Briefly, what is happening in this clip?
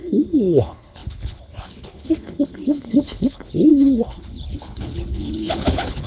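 Domestic pigeons cooing.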